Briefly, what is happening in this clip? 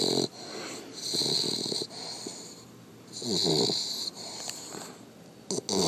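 A sleeping bulldog snoring.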